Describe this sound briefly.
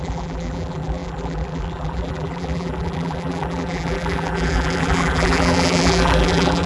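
Heavy diesel tipper lorries and road traffic: a steady low engine drone underneath.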